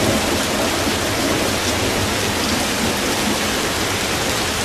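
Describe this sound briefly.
Steady rain falling on pavement and shrubs, with a few scattered drips.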